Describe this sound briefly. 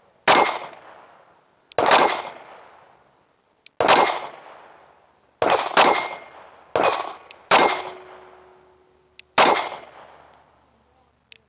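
Compact 9 mm carry pistol fired at a steady pace.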